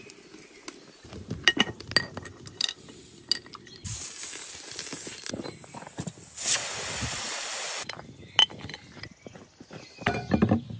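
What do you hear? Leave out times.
Cooking with an Afghan cauldron pressure cooker on a wood-fired stove: metal pot and lid clinking and knocking, with frying sizzle.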